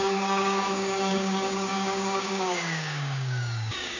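Bosch random orbit sander with 220-grit paper running against the inside of a cast iron skillet, then switched off near the end and winding down, its hum falling in pitch until it stops.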